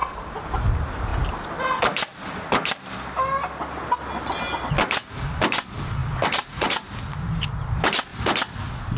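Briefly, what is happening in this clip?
Pneumatic coil siding nailer (DeWalt) firing nails through rough-sawn trim boards into wooden siding: dozens of sharp nail shots at an uneven pace, some in quick pairs.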